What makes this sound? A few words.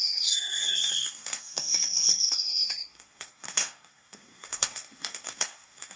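firework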